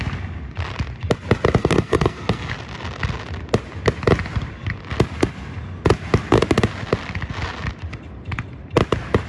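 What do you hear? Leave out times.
Fireworks and firecrackers going off.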